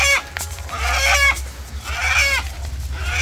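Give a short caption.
Rooster held dangling by its legs squawking in distress.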